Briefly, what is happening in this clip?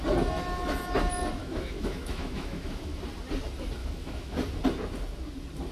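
A moving train heard from on board: a steady running rumble with the clickety-clack of wheels over rail joints and points, and occasional sharper knocks.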